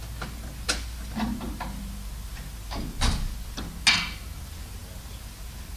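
Sparse light clicks and knocks over the low hum of a quiet snooker hall. The loudest is a dull knock a little past three seconds, followed about a second later by a short scuff.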